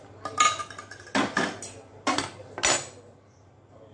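Cutlery and dishes clinking together in a few short clatters spread over about three seconds, as food is handled or served.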